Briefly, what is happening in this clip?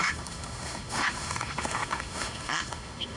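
A duck quacking.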